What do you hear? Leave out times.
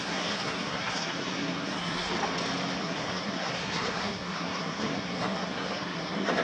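Cat 352F demolition excavator's Cat C13 diesel engine running steadily under load, with scattered cracks and knocks of concrete being broken by the demolition attachment.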